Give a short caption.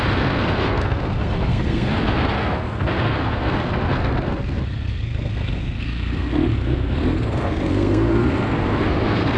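Motocross dirt bike engine at full throttle, revving up and down through the gears.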